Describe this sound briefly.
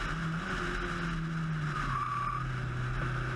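Spec Racer Ford race car's engine heard onboard, running at steady high revs with road and wind noise.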